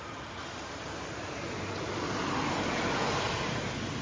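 Road traffic noise: a steady rushing that swells from about one and a half seconds in, as of a vehicle passing, and stays loud.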